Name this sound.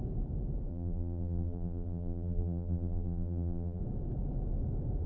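car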